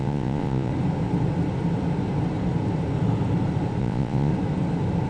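Car engine idling, heard from inside the cabin as a steady low rumble.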